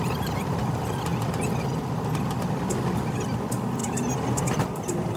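Steady low rumble of a car driving over a rough road, heard from inside the cabin, with faint short high chirps over it.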